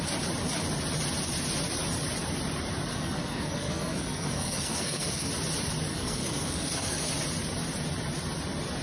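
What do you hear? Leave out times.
A belt-driven stationary threshing machine runs steadily as cereal stalks are fed through it, giving a loud, continuous mechanical noise of drum and belts.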